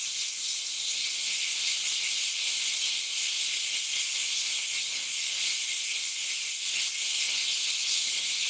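Kitchen tap running steadily into a stainless-steel sink, a constant hiss of water.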